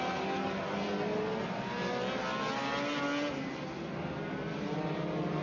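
Several figure-8 race cars' engines running at once as the cars race around the track, their engine notes rising and falling as they accelerate and pass. The sound is loudest about three and a half seconds in, then eases.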